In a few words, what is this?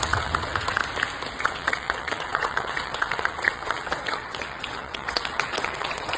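applause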